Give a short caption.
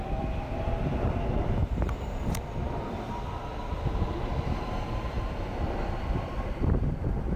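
Electric multiple unit pulling away, its traction motors giving a whine that rises slowly in pitch as the train accelerates, over a steady rumble of wheels on rail.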